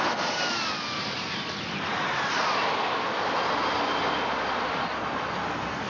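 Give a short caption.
City street traffic.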